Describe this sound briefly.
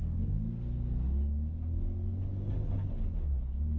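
Honda K20 inline-four in an EG Civic under way.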